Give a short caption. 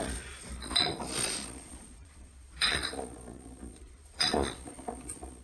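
Empty glass beer bottles clinking as they are knocked together while someone climbs past them.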